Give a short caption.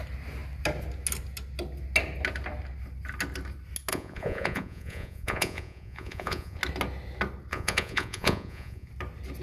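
Irregular metallic clicks and taps from a hand wrench or ratchet working the mounting bolts of a backhoe's diesel fuel injection pump, with tools knocking against the pump housing.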